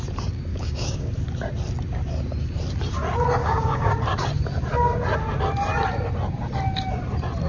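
A dog whining: a run of short, high-pitched whines starting about three seconds in, over a steady low rumble.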